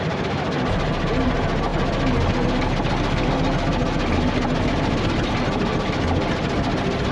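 International Harvester Titan 10-20 tractor's twin-cylinder horizontal kerosene engine running, heard up close, with a fast even beat of about four strokes a second.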